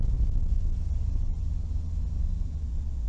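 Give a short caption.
Cabin noise inside a Suzuki Every kei van driving downhill: a steady low rumble of engine and tyres on the road.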